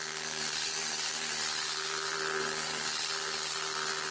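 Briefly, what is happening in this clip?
Needle scaler running steadily, its needles hammering rust and scale off a steel plate.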